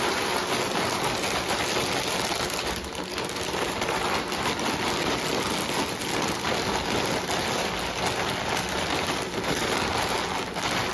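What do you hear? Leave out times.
Mini saltine crackers shifting and rattling inside a plastic zip-lock bag as it is tossed and kneaded by hand, with the bag crinkling: a continuous crackly patter that swells and eases with the handling. The crackers are being coated in melted butter with ranch seasoning and red pepper flakes.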